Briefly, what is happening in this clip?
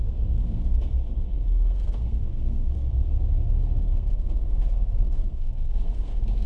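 Steady low rumble of a Volvo B9TL double-decker bus running, its diesel engine and road noise heard from inside the bus.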